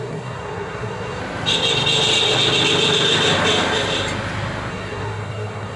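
Steel square tube scraping across a concrete floor and against another piece of tube as the two are pushed together: a rasping scrape starting about one and a half seconds in and lasting about two and a half seconds, over a steady low hum.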